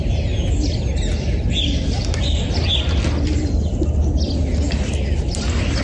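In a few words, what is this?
rooster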